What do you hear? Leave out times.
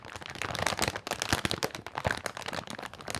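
Plastic film candy bags crinkled and squeezed by hands.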